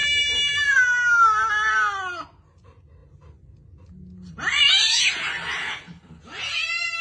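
A cat meowing: one long drawn-out meow that falls in pitch, then after a pause a harsh, screechy yowl, and a shorter meow near the end.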